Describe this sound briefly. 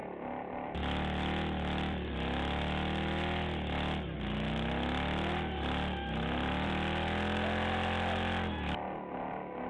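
Chopper motorcycle engine held at high revs during a burnout, its rear tyre spinning on concrete; the revs sag and climb again a few times.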